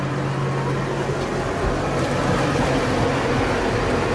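New Holland T7-210 tractor's six-cylinder diesel engine running steadily under load while ploughing, heard from inside the cab as an even drone with a low hum.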